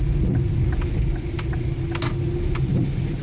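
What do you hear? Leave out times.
Car interior while driving on a rain-soaked road: steady low engine and tyre rumble.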